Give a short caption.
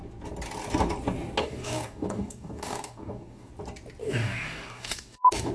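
Tools and car parts being handled under a car: scattered clinks, knocks and rattles of metal and plastic.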